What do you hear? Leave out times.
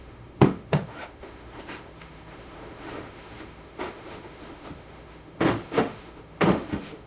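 Pillows being handled on a bed: soft thumps and pats with fabric rustling as a pillow is plumped and worked into its pillowcase.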